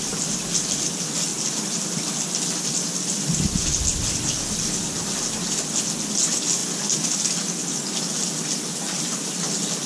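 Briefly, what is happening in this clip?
Steady rain falling: a continuous, even hiss of dense rainfall with scattered individual drops ticking through it.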